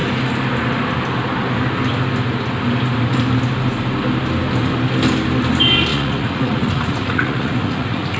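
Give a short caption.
Raw squid being cleaned by hand over a stainless-steel colander: soft wet handling against a steady background hum.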